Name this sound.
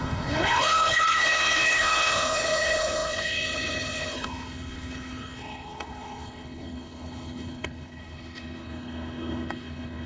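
RC airplane motor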